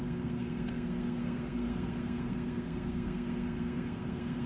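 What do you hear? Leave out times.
Steady mechanical room hum: a low drone with a faint higher steady tone, unchanging throughout, like an air conditioner or similar appliance running. The thread wraps of the fly tying make no sound that stands out above it.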